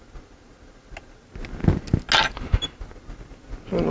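Small scissors and hands working at a fly-tying vise. It is near quiet at first, then a cluster of clicks and rustles begins about one and a half seconds in, the sharpest a crisp click a little after two seconds.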